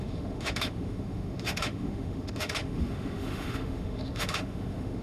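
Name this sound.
camera shutter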